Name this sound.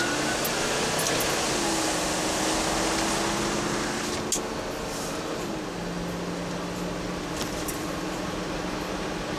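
siren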